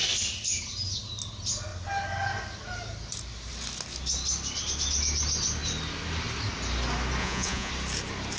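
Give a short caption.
Chickens and small birds calling.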